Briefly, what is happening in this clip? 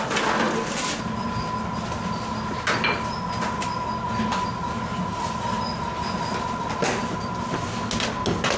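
A steady machine hum with a thin, constant whine, with scattered light clicks and knocks of hands working at the table.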